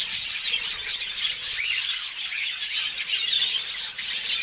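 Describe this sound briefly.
A large flock of budgerigars chattering.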